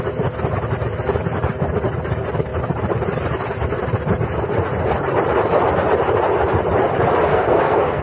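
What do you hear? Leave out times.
Motorboat under way at speed: a steady rush of engine, water and heavy wind buffeting on the microphone.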